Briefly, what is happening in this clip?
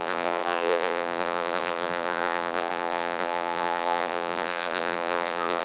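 Continuous shuffle of footsteps from a large field of runners passing on a wet tarmac road, with a steady murmur of voices from runners and onlookers mixed in.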